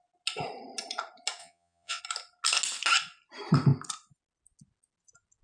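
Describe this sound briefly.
Scattered clicks and scrapes of small metal parts being handled: M-LOK T-nuts and screws being worked onto a rifle handguard.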